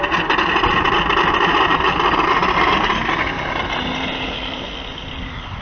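Electric motor and propeller of a radio-controlled F4U Corsair model plane opening up to takeoff throttle, starting suddenly with a loud steady whine. The sound fades over the last few seconds as the plane rolls away across the grass for takeoff.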